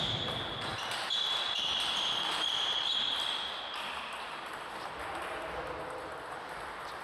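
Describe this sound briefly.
Table tennis balls clicking off tables and bats across a hall of matches.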